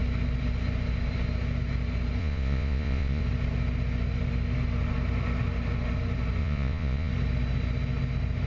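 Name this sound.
airplane engine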